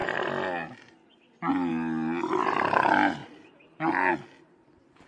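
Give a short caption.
Dromedary camel calling: four drawn-out calls with short pauses between them.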